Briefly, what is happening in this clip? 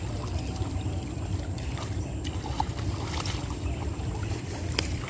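Steady low rumble of wind on the microphone over the slosh of pond water stirred by people wading with a seine net, with a few small sharp splashes or knocks.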